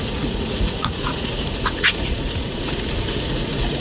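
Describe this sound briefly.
Onions, tomatoes and garlic sizzling in a small stainless steel pan over a camping stove, stirred with a wooden spoon that clicks against the pan now and then.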